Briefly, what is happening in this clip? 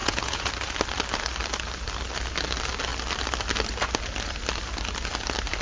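Heavy rain falling on an umbrella: a dense, steady hiss of drops hitting it, with a steady low rumble underneath.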